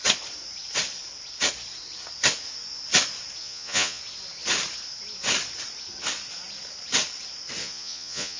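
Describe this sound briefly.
Pigs grunting in a pen.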